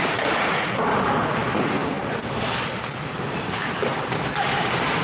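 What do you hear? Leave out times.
Ice hockey play on a rink: a steady scrape and hiss of skate blades on the ice, with several sharp clacks of sticks and puck.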